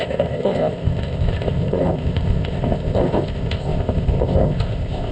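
Car interior sound while driving through heavy rain: a steady low engine and road drone under a hiss of rain on the car, with the windscreen wipers sweeping.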